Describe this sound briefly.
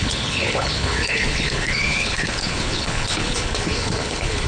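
Small birds chirping and twittering, with scattered faint clicks and crackles.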